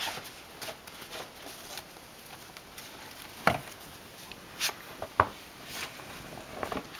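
Snow shovel scraping and crunching through snow on a wooden deck: scattered short scrapes, with a few sharper knocks around the middle.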